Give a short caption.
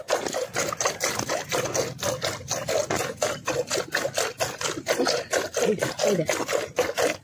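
A cow being milked by hand.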